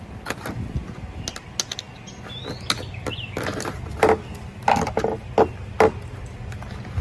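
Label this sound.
tool handling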